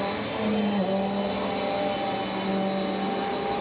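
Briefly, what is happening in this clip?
Bissell upright vacuum cleaner running steadily on carpet.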